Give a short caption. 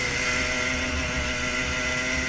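Rotax Junior Max 125cc two-stroke kart engine heard onboard at racing speed, its revs climbing along the straights and falling off several times as the kart slows for corners.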